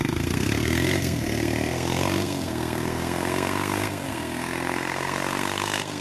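Kawasaki KLX140's single-cylinder four-stroke engine, stock exhaust with the baffle removed, accelerating away. It revs up and drops back about four times as it shifts up through the gears, growing fainter as it pulls away.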